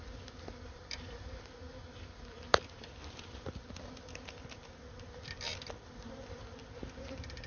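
A newly settled swarm of honeybees hanging in a cluster on a branch, buzzing in a steady hum. Scattered faint ticks run through it, with one sharp click about two and a half seconds in.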